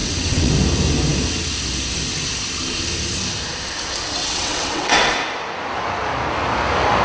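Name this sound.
sound effects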